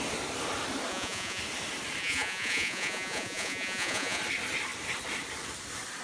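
Garden hose with a metal spray nozzle shooting a strong stream of water onto a Jeep's painted body panels, a steady hiss that stops abruptly at the end.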